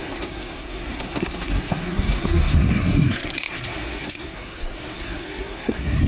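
Snap-off utility knife cutting corrugated cardboard: scratchy scraping and clicking strokes of the blade, with dull bumps from the cardboard being pressed and handled.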